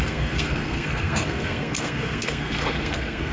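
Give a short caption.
Water splashing and trickling at the side of a boat over a steady low hum, with a few short sharp clicks scattered through.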